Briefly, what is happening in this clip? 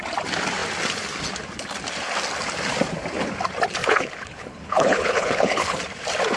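Hands digging and groping in wet mud and shallow water: irregular squelching, small splashes and trickling, with crackles of leaves brushed aside.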